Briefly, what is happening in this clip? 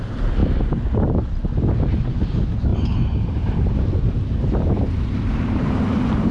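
Strong wind buffeting the microphone over choppy water lapping and splashing against the breakwater rocks.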